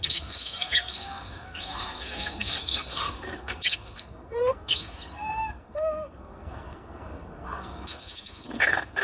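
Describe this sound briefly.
High-pitched animal calls: repeated loud, shrill squeals and chirps in short bursts.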